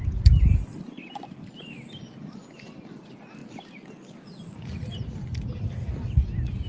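Small birds chirping over and over, with a low rumble of wind on the microphone that drops away about a second in and comes back strongly in the second half.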